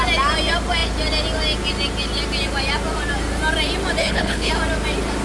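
A steady low rumble, with many quick, high chirping sounds over it and voices in the background.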